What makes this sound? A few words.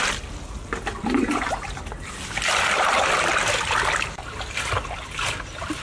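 washing water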